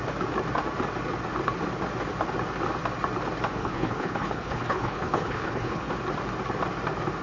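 Bingo ball blower running: a steady rush of air with plastic balls clicking and rattling against each other, and a louder clatter near the end.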